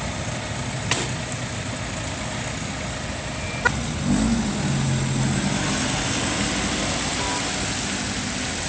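Car engines running and a car passing on wet tarmac, its tyres hissing on the water; the hiss swells about three and a half seconds in and fades near the end. A couple of sharp clicks stand out, one about half a second in and another about three and a half seconds in.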